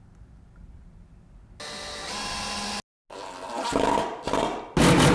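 Cordless drill boring into a wooden backing board: a steady motor whine for about a second, then after a short break several loud grinding bursts as the bit cuts into the wood, drilling a pilot hole.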